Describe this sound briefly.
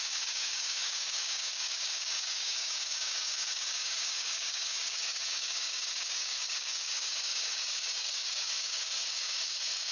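BABY MK8 cigarette making machine running at production speed: a loud, steady mechanical hiss with a thin high whine.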